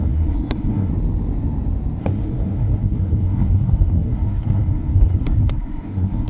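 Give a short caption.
Car driving, heard from inside the cabin: a steady low rumble of engine and road noise, with a few sharp clicks scattered through it.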